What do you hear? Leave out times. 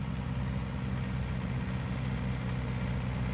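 Small four-wheel tractor's diesel engine idling steadily, slowly getting a little louder.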